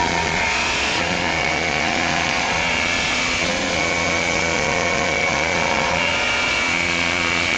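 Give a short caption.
Air-cooled two-stroke pocket bike engine held at high revs in a burnout, spinning its flat rear tyre against the pavement, the revs dipping briefly a few times and picking up again.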